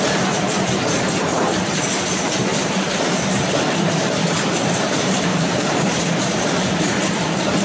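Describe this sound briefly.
Automatic cartoning machine for injection-ampoule boxes running at speed: a steady mechanical clatter of rapid small clicks and knocks over a low hum.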